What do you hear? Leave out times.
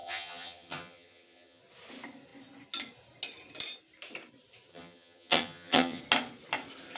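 Kitchen utensils clinking and knocking.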